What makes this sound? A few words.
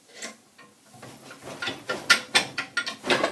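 angle grinder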